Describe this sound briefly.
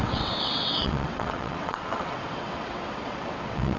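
Croquet mallet striking a ball.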